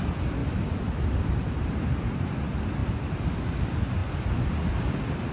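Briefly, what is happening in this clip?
Steady wash of ocean surf, with wind buffeting the microphone in a low rumble.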